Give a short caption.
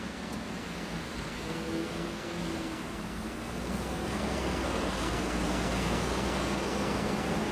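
Street traffic with a double-decker city bus driving close past.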